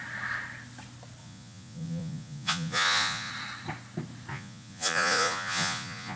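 Mostly quiet room with a few short, soft breath-like noises, the clearest about four and a half seconds in.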